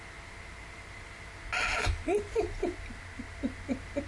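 A woman's stifled laugh close to the microphone: a sudden puff of breath about two seconds in, then a run of short, soft giggles, about four a second, that trail off.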